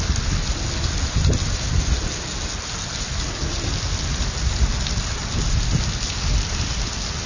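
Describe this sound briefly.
Heavy rain pouring onto wet cobblestones and pavement, a steady hiss.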